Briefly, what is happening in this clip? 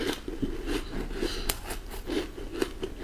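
Chewing and crunching frozen coloured ice: a dense, continuous crackle of ice crystals breaking.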